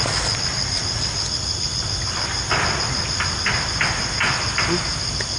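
Steady high-pitched insect chorus with a fast, even pulse. A few brief faint clicks or rustles come in the middle.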